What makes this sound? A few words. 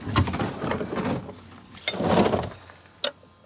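truck engine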